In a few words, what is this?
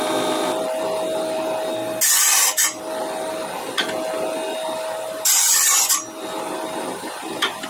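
blade sharpener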